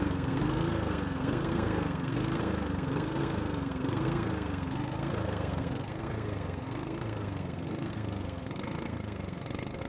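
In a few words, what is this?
lawn mower engine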